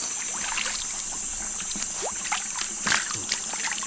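Water splashing and sloshing in a pond as someone moves through it, in short irregular bursts.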